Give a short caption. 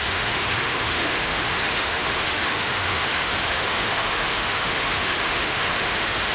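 Water leaking through and spilling over the wooden top gates of a canal lock, splashing steadily into the lock chamber below.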